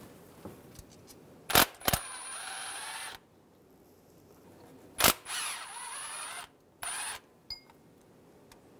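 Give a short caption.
Cordless power tool with a 10 mm socket spinning out the water pump bolts on a 3.6 L V6.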